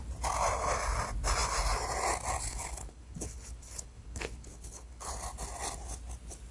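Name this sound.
pencil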